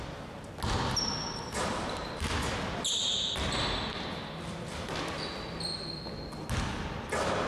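Basketballs bouncing on a hardwood gym floor and striking the rim during a shooting drill: several sharp thuds with echoing tails, mixed with short high sneaker squeaks.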